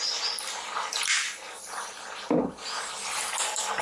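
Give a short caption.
Water poured from a glass into a bowl of chopped spinach, onion and gram flour.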